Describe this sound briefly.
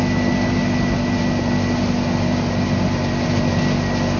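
A vehicle's engine running steadily with road and tyre noise, heard from inside the cabin while driving along a road.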